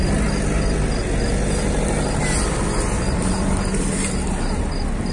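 Open-field ambience: an insect chirps in a regular, high-pitched pulse over a steady low rumble.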